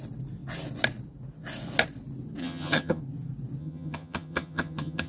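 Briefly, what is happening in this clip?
Kitchen knife chopping and shaving slices of banana into a mortar.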